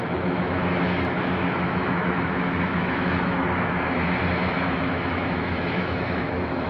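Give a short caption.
Twin Pratt & Whitney PW127G turboprop engines and propellers of an Airbus C-295 (CC-295 Kingfisher) running as it taxis.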